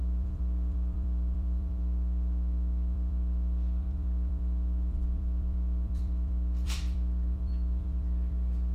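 Steady low electrical hum with a stack of higher overtones, unchanging throughout; a brief soft noise about six and a half seconds in.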